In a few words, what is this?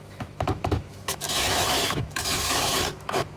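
spoon scraping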